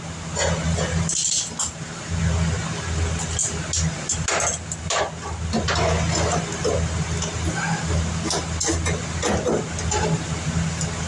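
Irregular metallic clinks and knocks of hand tools and sheet metal being handled during auto body repair, over a steady low hum.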